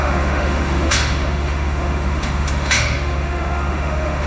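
Vehicle engine idling with a steady low hum, broken by two sharp knocks about two seconds apart and a couple of faint clicks between them.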